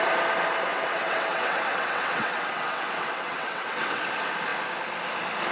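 International 4300 bucket truck running with its PTO engaged: a steady mechanical hum with a faint constant whine.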